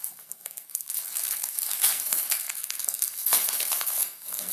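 Thin plastic mailer bag crinkling and rustling as it is handled and pulled open. The crackling comes in fits and starts, faint in the first second and loudest about two seconds in and again past three seconds.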